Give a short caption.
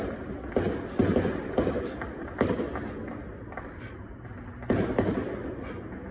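Fireworks and firecrackers going off all around in an irregular string of sharp bangs and pops, each with an echoing tail.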